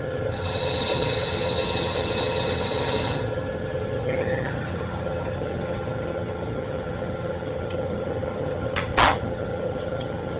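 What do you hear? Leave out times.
Myford lathe running steadily under power while taking light cuts on the stock, with a steady motor hum. A high, hissing cutting noise comes in briefly.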